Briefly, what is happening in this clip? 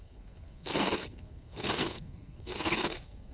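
Sewing machine stitching curtain ruffles.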